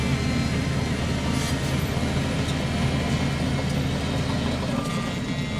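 Heavy diesel engine of earthmoving machinery running steadily.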